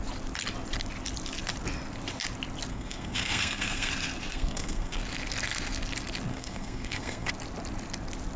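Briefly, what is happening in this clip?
Close-up crunching and chewing of dry puffed rice (murmura) mixed with crispy namkeen, with the crackle of the dry mix as hands scoop it from the platter.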